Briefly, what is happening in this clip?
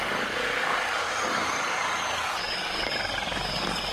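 Electric double-cut metal shear cutting lengthwise along a ribbed metal panel: a high motor whine that rises and falls in pitch with the load, over the rasp of the blades through the sheet.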